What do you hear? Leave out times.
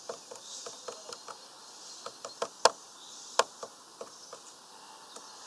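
Great tit pecking with its bill on a wooden twig perch at a feeder: short runs of sharp knocks a few taps at a time.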